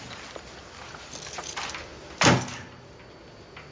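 An old wooden apartment door pushed shut, closing with a single loud knock about two and a half seconds in, after a few faint clicks.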